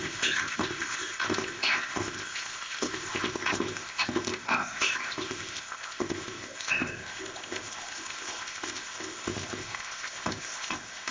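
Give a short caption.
Red chilies, shallots and garlic sizzling in hot oil in a metal wok, with a metal spoon scraping and knocking against the pan now and then as they are stirred.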